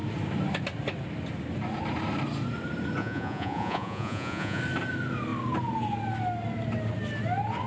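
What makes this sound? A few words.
siren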